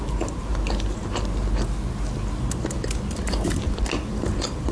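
Close-miked chewing of a mouthful of khachapuri, the cheese-filled bread, heard as soft wet mouth clicks and smacks. The clicks come more often and louder in the second half.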